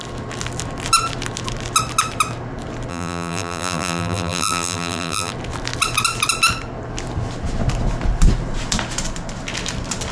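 Squeaker in a plush Chewbacca dog toy squeezed by hand, giving short squeaks, singly and in quick runs of three to five. A dull thump comes near the end.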